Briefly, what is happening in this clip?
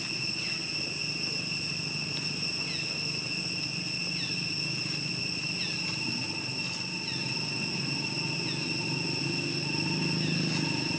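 Insects droning in a steady, high, unbroken whine over a low background noise.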